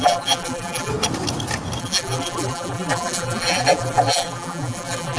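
A few sharp small clicks and knocks of the injector-puller tool attachments being twisted a quarter turn onto the fuel injectors by a gloved hand: one about half a second in, then a quick cluster near the end, the loudest of them there.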